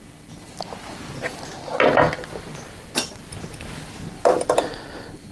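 Light clicks and knocks of parts being handled and set down on a guitar body: a straight bar taken off the top and a chrome metal bridge placed on the maple, with small metallic clinks. Two quick knocks come about midway, a single one a second later, and two more near the end.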